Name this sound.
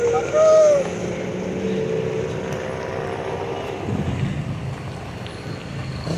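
pickup truck engine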